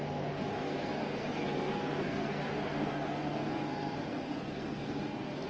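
A steady mechanical hum under a rushing noise, with the low hum dropping away near the end.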